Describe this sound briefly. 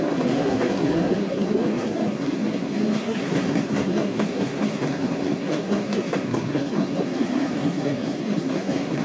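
Freight train of covered hopper cars rolling past close by, its steel wheels clicking steadily over the rail joints.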